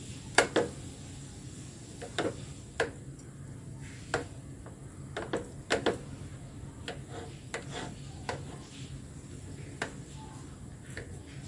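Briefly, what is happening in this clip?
Knife blade cutting through a soft steamed lentil cake and knocking and scraping on the plate beneath: irregular clicks and taps.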